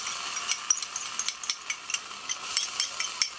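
Sizzling on a hot gas grill: a steady hiss with many sharp crackling ticks scattered through it, as ketchup goes into a small cast iron pot on the grate.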